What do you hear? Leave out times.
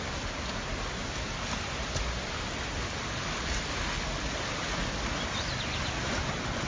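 Muddy floodwater rushing fast in a swollen river, a steady broad roar.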